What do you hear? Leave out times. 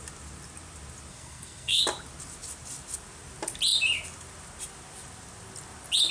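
A bristle paintbrush scrubbing small metal air-compressor pump parts in a stainless steel bowl of cleaning liquid.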